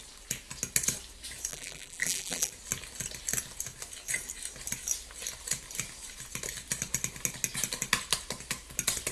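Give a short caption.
Metal fork beating eggs, grated pecorino romano and black pepper in a large glass bowl: rapid, irregular clicking and scraping of the tines against the glass.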